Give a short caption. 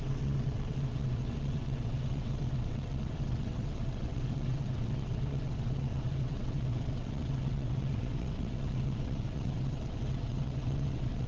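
Diesel engine of a SANY SY200C crawler excavator running steadily as the machine drives up onto a lowboy trailer, with a few faint clanks.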